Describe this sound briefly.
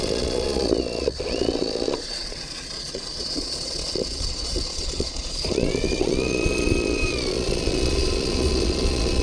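Cordless drill drilling out steel rivets under a rusty steel feeder barrel: the motor whines in two long runs.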